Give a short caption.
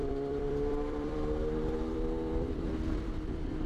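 Kawasaki Ninja ZX-10R's inline-four engine, heard from the rider's seat while riding. The revs climb slowly and drop sharply several times over a low wind rumble.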